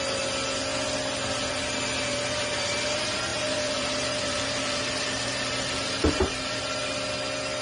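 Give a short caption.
Festool Planex Easy long-reach drywall sander running with its dust extraction, the abrasive pad sanding popcorn texture off a ceiling.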